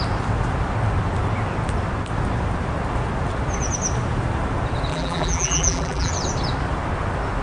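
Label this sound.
songbird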